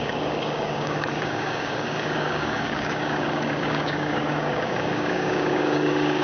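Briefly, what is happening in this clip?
Motor of a 32-inch RC model destroyer running on the water.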